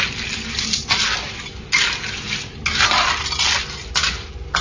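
Spatula stirring sea snails in a wok of sauce: the shells clatter and scrape against the pan in repeated strokes, about one to two a second.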